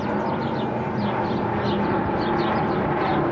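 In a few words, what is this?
birds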